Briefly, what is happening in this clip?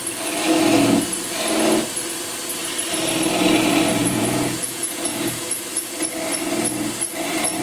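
Wood lathe running with a steady hum while a narrow chisel cuts down the thin tenon holding an elm egg, scraping on and off as the egg is parted from the chuck.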